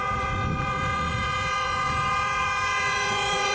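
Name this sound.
car horn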